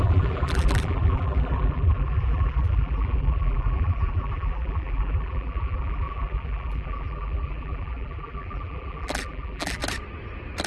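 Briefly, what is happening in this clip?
Aircraft engine noise fading steadily away.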